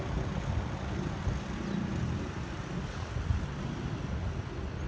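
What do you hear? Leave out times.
Steady city traffic noise, a low, even rumble with no single event standing out.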